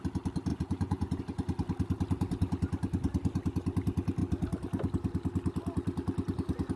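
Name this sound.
boat engine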